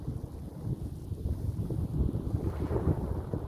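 Wind buffeting the phone's microphone: an uneven, gusty low rumble.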